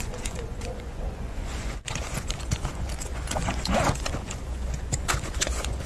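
Irregular footsteps of a person walking on a wet, muddy forest floor.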